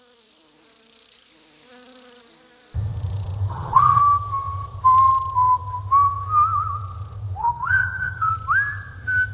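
Eerie whistle-like tones that slide up in pitch and then hold, again and again in a slow gliding tune, over a steady low hum. Both start suddenly about three seconds in, after a few faint tones.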